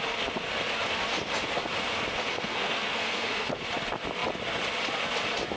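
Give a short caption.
Passenger train running, heard at a carriage window: a steady rumble and rush of air with irregular clacks and rattles from the wheels and carriage.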